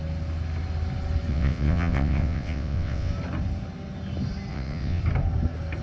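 Hitachi Zaxis 200 excavator's diesel engine running steadily as it digs river mud, with a faint steady whine and scattered clanks and knocks from the bucket and arm, a cluster of them a little over one and a half seconds in.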